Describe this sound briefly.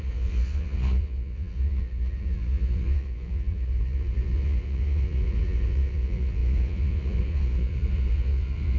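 Sport motorcycle riding at steady road speed: heavy wind rush on the camera microphone over the engine's drone.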